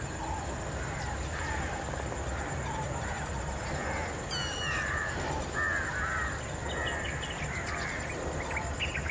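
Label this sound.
crow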